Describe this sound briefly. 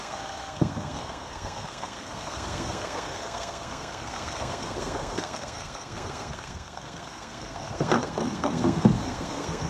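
Water rushing and splashing along the hulls of a Taipan sailing catamaran, with wind buffeting the microphone.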